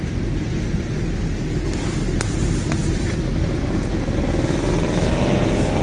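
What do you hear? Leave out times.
A steady low rumble.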